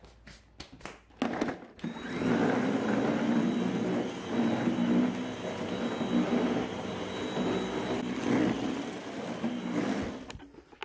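Stick vacuum cleaner switched on about one and a half seconds in, running steadily with a thin high whine over its rushing noise, then switched off shortly before the end. A few clicks and knocks come before it starts.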